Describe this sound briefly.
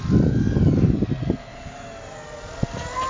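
Brushless electric motor and propeller of a foam-board RC flying wing, its whine rising and falling with the throttle, over heavy wind rumble on the microphone.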